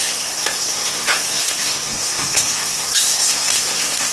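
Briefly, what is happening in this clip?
Light footsteps in sandals on a packed-dirt yard.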